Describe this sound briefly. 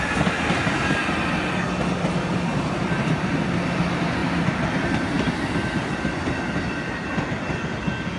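Bombardier MR-90 electric multiple-unit commuter train passing close by.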